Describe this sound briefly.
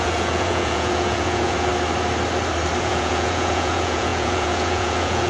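Remote-control toy excavator at work: a steady motor drone with a low hum, and gear whines that waver up and down as the arm moves.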